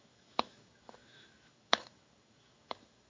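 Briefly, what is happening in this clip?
Metal knife stirring a wet flour-and-cocoa batter in a small plastic bowl.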